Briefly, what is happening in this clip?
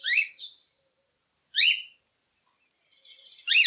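Cockatiel calling.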